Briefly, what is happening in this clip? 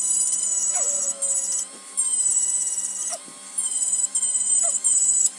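High-speed rotary tool with a small cutter bit carving into a wooden goblet stem: a high-pitched whine that comes and goes many times in short stretches as the bit is worked against the wood.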